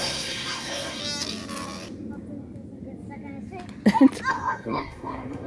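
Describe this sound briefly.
A screaming balloon.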